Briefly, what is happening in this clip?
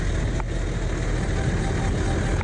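Ford Cargo 1730 truck's diesel engine running with a steady low rumble as the truck rolls slowly past at close range.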